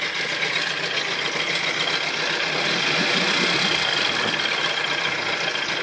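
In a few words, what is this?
outboard motor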